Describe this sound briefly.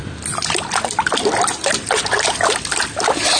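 Hand swishing a toy water buffalo through a plastic tub of muddy water.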